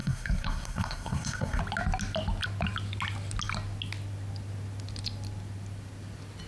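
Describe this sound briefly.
A wooden stick stirring gelatin liquid in a glass bowl.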